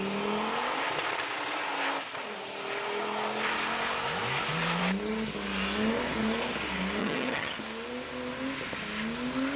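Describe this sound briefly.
Car engine revving up and down repeatedly as the car is drifted, the revs rising and dropping in short sweeps.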